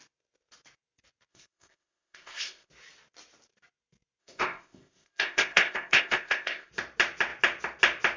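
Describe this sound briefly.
Kitchen knife chopping onion on a plastic cutting board.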